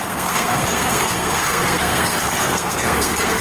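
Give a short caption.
Ultrasonic vial-washing machine running.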